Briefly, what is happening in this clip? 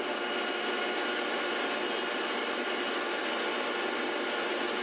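Motor-driven cutter on a rose engine lathe running steadily while cutting the workpiece, an even, unchanging whine with cutting noise.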